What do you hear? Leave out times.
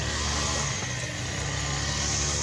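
A motor vehicle's engine running steadily.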